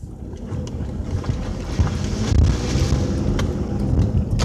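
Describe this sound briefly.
Car driving on a rough, slushy dirt road.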